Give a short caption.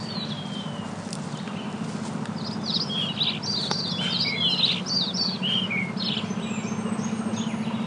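Songbirds chirping and warbling in a wood, in two busy stretches, over a steady low hum.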